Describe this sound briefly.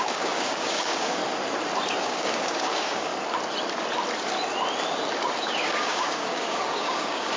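Outdoor waterside ambience.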